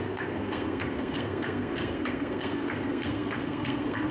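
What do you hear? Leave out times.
Stone flour mill grinding wheat.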